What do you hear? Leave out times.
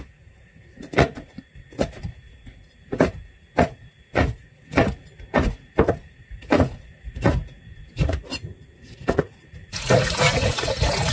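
Chef's knife slicing green chili peppers on a wooden cutting board.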